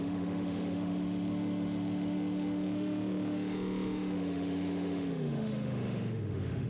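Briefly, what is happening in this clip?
Lifted pickup truck's engine revving hard with its tyres spinning in mud.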